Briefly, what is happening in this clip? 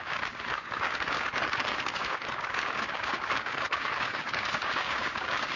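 Steady rush of wind and road noise on the camera's microphone from a Yamaha Lexi scooter riding along an open highway at cruising speed.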